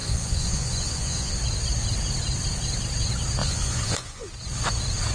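A plastic wiffle ball bat strikes a pitched wiffle ball once, a single sharp crack a little past three and a half seconds in. Insects trill steadily in the background over a low rumble.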